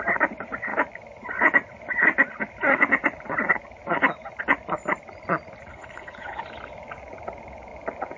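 A small flock of Indian Runner and Khaki Campbell ducks quacking in quick, short calls, busiest over the first six seconds and thinning out after.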